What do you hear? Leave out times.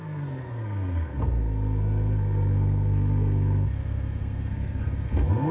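A90 Toyota GR Supra cold-starting through an Extreme Online Store catback exhaust and catless downpipe. The engine fires at once and holds a steady fast cold idle.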